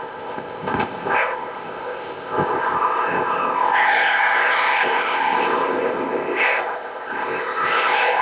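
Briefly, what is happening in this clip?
Amtrak GE P40DC diesel locomotive sounding its multi-note air horn in a series of long and short blasts as the train approaches.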